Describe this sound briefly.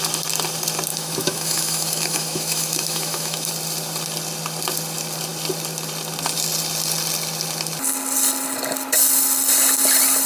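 Cabbage and chicken pancake batter sizzling as it fries in a nonstick frying pan, with small taps and scrapes of a spatula spreading it flat.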